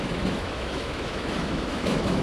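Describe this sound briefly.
Steady low rumble of vehicle traffic on a city street.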